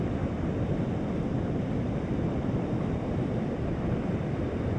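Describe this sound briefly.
Loud, steady rush of river whitewater running through rapids.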